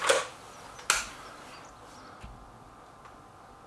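Stoeger RX20 S2 break-barrel air rifle being cocked and reloaded between shots: a short scraping swell, then a sharp click about a second in.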